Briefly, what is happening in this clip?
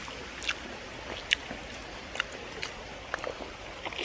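A person chewing food close to the microphone: wet mouth clicks throughout.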